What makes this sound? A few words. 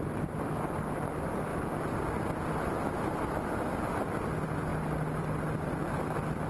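model aircraft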